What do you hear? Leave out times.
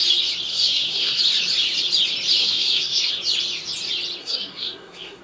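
A flock of sparrows chirping and chattering all at once, a dense continuous chorus of short high chirps.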